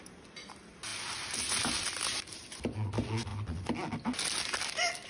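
Indistinct voices from about three seconds in, with a sharp knock about two seconds in.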